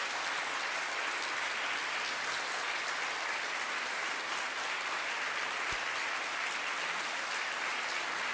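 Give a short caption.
Sustained applause from a large audience in a hall. It sets in all at once.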